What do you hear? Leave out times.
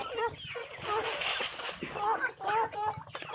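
A flock of chickens clucking as they feed, making many short, overlapping calls without a break.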